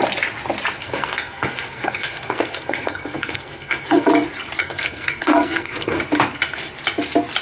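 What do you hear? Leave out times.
A wooden mathni (hand churner) mashing thick, cooked onion-tomato curry masala in a nonstick pot.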